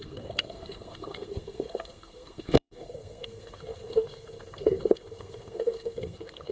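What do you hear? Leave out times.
Underwater sound picked up by a camera beneath snorkelers: a steady hum with crackling and scattered clicks.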